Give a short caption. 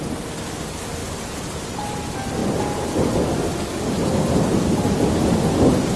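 Steady rain.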